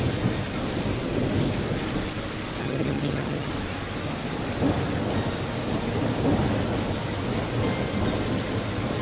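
Steady rain falling, an even hiss with a deep rumble underneath and no single drops or strokes standing out.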